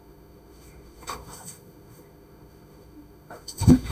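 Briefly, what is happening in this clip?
Hands rummaging for a crayon.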